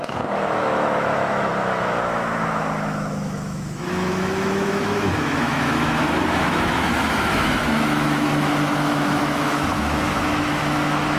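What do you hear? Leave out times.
Sports car engines driving past on a winding road.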